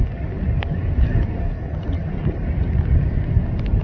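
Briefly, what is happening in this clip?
Wind buffeting a phone's microphone: a steady low rumble with a few faint clicks.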